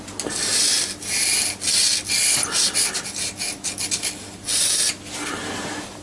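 A thin metal pick scraped over a freshly face-milled steel surface in a run of short, irregular scratchy strokes, followed near the end by a softer fingertip rub across the same surface. The scraping is feeling out the roughness of the milled finish.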